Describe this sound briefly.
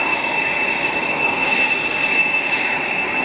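Saab Gripen fighter's Volvo RM12 turbofan running at taxi power: a loud, steady high whine over a rushing jet noise.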